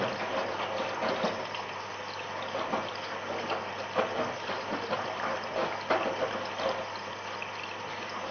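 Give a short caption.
Washing machine with water rushing in and the wash sloshing in the drum.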